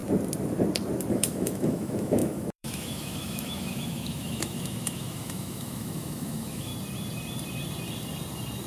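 Campfire crackling with sharp pops over a low rumble, then after a cut a quiet outdoor background with faint high bird chirps.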